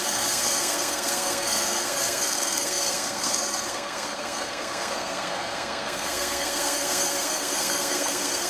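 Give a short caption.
Metal lathe turning a square kingwood blank with a carbide insert turning tool.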